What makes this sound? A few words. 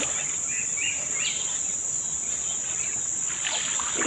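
fish splashing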